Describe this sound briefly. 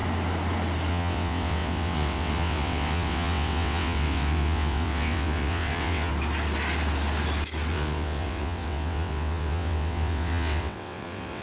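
Trucks and other traffic passing along a highway: truck engines running over steady tyre and road noise.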